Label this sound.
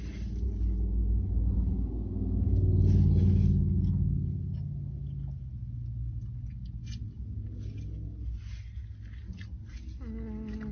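engine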